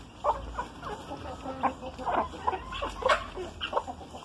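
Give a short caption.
Chickens clucking in a steady run of short, repeated calls.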